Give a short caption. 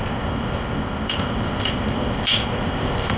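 Short sharp clicks of cartridge shells being seated one by one into the cylinder of a Marushin M36 airsoft revolver.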